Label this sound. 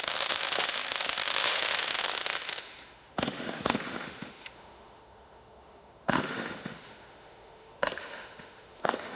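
firework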